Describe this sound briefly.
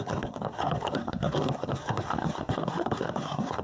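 Dense crackling and rustling as latex-gloved hands and clothing rub over the phone's microphone.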